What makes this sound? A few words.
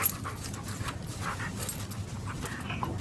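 dog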